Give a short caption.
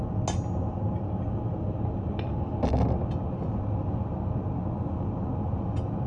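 Steady roar of a gas forge's burner, with a few sharp metallic clinks of a steel bar knocking against a steel anvil.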